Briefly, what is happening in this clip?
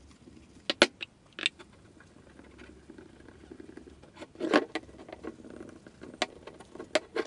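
Handling noise at a wooden workbench: irregular sharp clicks and light knocks of a metal axe head and a metal can being picked up and set down.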